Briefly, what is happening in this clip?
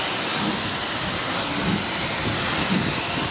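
Double-headed steam locomotives starting a train: a loud steady hiss of escaping steam, typical of cylinder drain cocks open on starting, over exhaust beats that quicken as the train gets under way.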